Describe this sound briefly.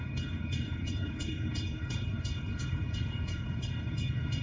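Railroad grade crossing bells ringing steadily, the struck WC Hayes mechanical bell of the near signal among them, with even, rapid strikes and several ringing tones layered together.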